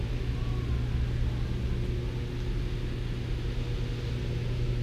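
Room tone: a steady low hum with a faint hiss, unchanging throughout, with no distinct event.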